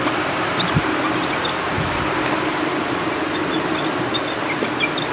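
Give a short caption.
Dry-erase marker squeaking on a whiteboard in short, high chirps as words are written, over steady room noise.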